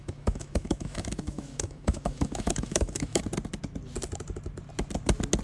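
Computer keyboard being typed on: a run of quick, irregular key clicks, fairly faint.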